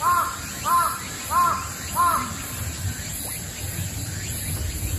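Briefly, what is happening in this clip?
Outdoor ambience with a steady low rumble.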